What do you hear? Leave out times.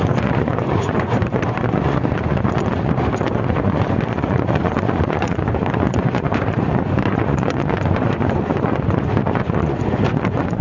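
Wind rushing over a microphone held out of a moving passenger train, mixed with the train's steady running noise on the track.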